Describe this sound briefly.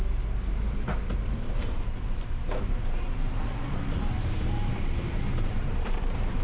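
MAN Lion's City city bus engine heard from the driver's cab, pulling away and accelerating with a deep rumble and a slowly rising pitch. A few sharp rattles or knocks from the bus body come through it.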